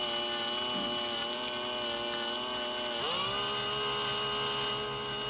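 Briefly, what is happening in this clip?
Electric drill with a bit of about 1 mm boring a hole through a small circuit board.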